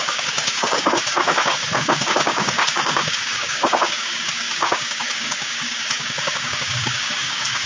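Loose gravel crunching and rattling: a quick, irregular run of sharp clicks for about four seconds, then a few scattered clicks before it settles to a low steady background.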